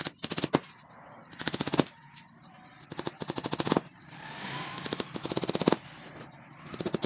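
A hammer rapidly tapping small nails through a thin white back panel into the edges of a cabinet carcass, in about five quick runs of strikes.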